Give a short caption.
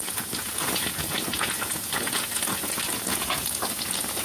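Plantain empanadas deep-frying in hot oil in a pan, a steady sizzle full of small crackling pops.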